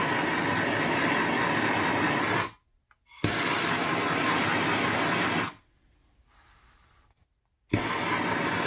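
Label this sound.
heat gun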